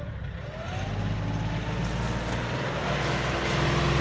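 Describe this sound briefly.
Kioti NX series tractor's diesel engine working under load as it pulls a box scraper through spread aggregate.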